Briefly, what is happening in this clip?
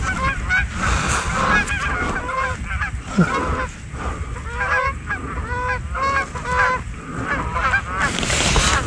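Flock of Canada geese (honkers) honking as they come in overhead: many overlapping calls from several birds, repeated irregularly.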